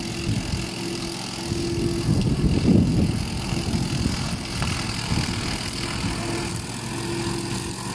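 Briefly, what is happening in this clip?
Engine of a Grillo Climber 9.22 hydrostatic bladed brush mower running steadily while it mows through tall dry weeds, swelling louder a couple of times.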